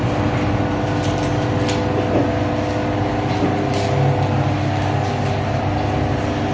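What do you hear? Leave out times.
A steady machine hum with a low rumble underneath, and a few light clicks and knocks.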